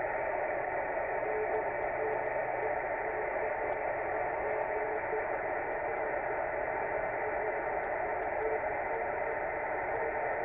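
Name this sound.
radio receiver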